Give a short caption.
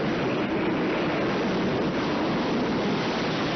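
Ocean surf: large waves breaking in a steady, dense wash of noise.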